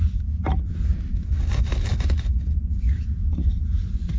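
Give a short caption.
A wooden stick scraping and poking through ash and glowing embers in an earthen fireplace.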